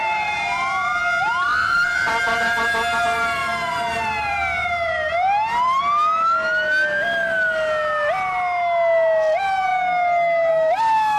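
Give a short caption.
Several fire truck sirens sounding together as a caravan of trucks passes.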